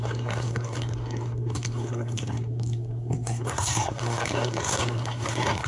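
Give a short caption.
Close-up crunching and chewing of crunchy hot-Cheetos-style corn snacks (Durkio's Flames Hot Crunchables), in many short crackling bites.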